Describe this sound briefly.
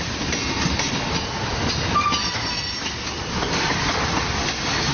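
Freight train of tank cars rolling past at close range, the steel wheels squealing against the rails in high steady tones that come and go, over the rumble and clatter of the cars.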